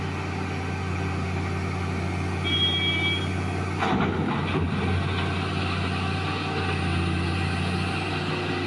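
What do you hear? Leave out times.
Heavy diesel engines of a hydraulic mining excavator and a dump truck running steadily.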